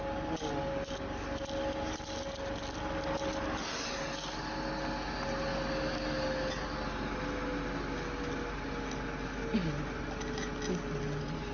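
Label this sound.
bus engine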